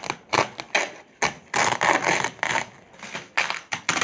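Hands ripping open a plastic courier mailer bag: a rapid string of crinkles and tears, with a longer rip about two seconds in.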